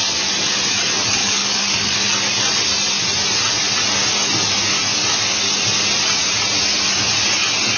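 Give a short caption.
Steady hissing noise of automated connector assembly machines and vibratory bowl feeders running.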